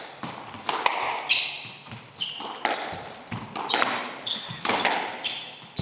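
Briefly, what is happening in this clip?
Squash rally.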